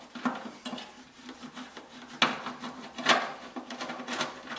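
Irregular metal clicks and clinks of a hand driver turning out a screw on a furnace blower motor and knocking against its sheet-metal blower housing. A faint steady hum runs underneath.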